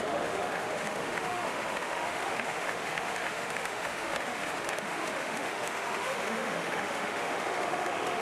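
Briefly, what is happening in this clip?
Football stadium crowd: a steady din of many voices talking, with scattered clapping.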